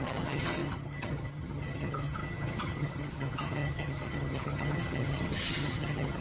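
Heavy forging press for heading hot bolt blanks running with a steady low rumble and hum, broken by scattered sharp metallic clicks from the steel tongs and workpiece. A short rushing burst comes about five and a half seconds in.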